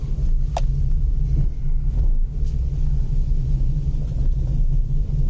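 Low, steady rumble of a car driving slowly over a rough, broken road, heard from inside the cabin, with a single sharp click about half a second in.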